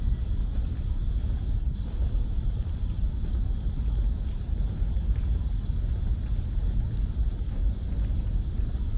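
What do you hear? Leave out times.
Steady, high-pitched chorus of crickets and other insects, unbroken throughout, over a low rumble.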